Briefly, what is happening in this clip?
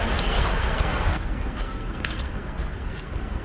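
Outdoor park ambience with wind rumbling on the microphone and a few short bird chirps.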